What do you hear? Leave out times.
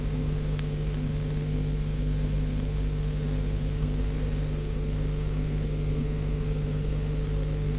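Steady low electrical hum made of several fixed tones, with a faint high hiss over it and nothing else.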